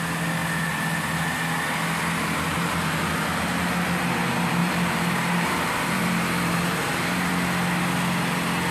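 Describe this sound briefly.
Class 166 Networker Turbo diesel multiple unit pulling away, its underfloor diesel engines running with a steady drone.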